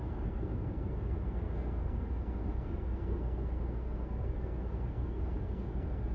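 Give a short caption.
Steady road and tyre noise with engine hum inside a car cruising at highway speed, a constant low rumble.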